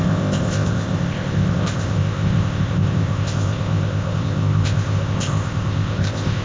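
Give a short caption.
Vintage Case tractor engine idling steadily, a low rumble with occasional sharp clicks.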